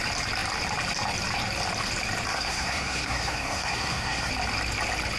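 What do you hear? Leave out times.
Small tabletop waterfall fountain running: water falls steadily from a spout into a little basin and splashes and trickles into the pot below.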